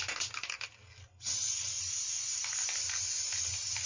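Aerosol can of Gorilla Glue spray adhesive sprayed onto hair in one long, steady hiss that starts about a third of the way in. It is preceded by a few quick clicks of handling.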